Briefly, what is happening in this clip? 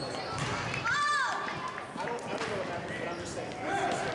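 A basketball bouncing and dribbling on a gym floor during a youth game, with sneakers squeaking in short high bursts and spectators' voices and shouts echoing through the large hall.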